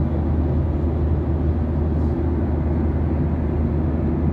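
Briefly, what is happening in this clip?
Steady cabin noise inside a Boeing 737-800 at cruise: an even low drone of airflow over the fuselage and its CFM56-7B engines, unchanging throughout.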